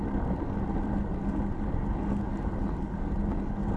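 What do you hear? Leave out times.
Steady wind rumble on a bicycle-mounted camera's microphone as the bike rolls along at riding speed, with a steady low hum underneath.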